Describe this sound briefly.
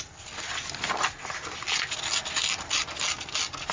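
Craft paper being torn by hand and rustled: a run of short, irregular ripping and crinkling sounds.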